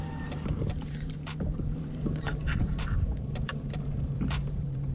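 Irregular light clicks and rattles of a fishing lure's hooks and a flopping bass being handled on a boat's deck, over a steady low hum.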